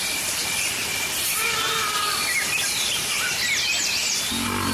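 Several birds chirping and calling in short rising and falling notes over a steady background hiss, with an insect's thin, steady high drone. A low pitched sound comes in near the end.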